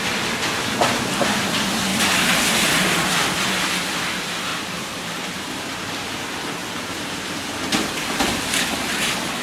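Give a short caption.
Steady rain falling on a wet street and porch, an even hiss with drips.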